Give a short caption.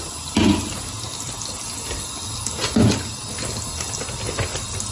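Tap water running steadily into a metal basin.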